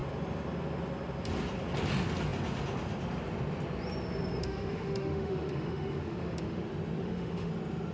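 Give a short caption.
Inside a moving city transit bus: the engine and drivetrain hum steadily under road noise from the tyres. Scattered clicks and rattles come through now and then.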